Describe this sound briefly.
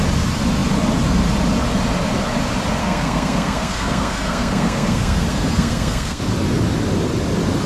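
High-pressure wash wand of a coin-operated self-service car wash spraying water onto a car, a loud, steady hiss of spray.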